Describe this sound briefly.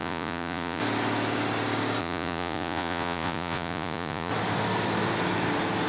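Wirtgen W 2000 cold milling machine's diesel engine running.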